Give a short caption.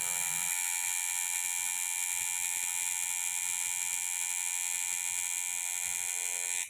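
Electric tattoo machine buzzing steadily as the needle lines a tattoo on skin.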